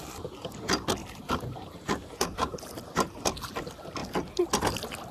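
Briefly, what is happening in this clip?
Water splashing and lapping as a hand trails through lake water beside a small paddle boat, with many short, irregular splashes and knocks.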